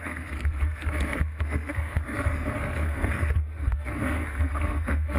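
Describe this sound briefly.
Water rushing and splashing around a surfboard's nose as it rides broken whitewater, with wind and water buffeting the microphone as a low rumble.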